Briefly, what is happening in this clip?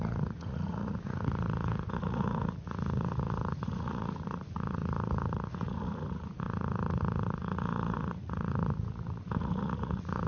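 Domestic cat purring softly and continuously while having its cheek and head scratched.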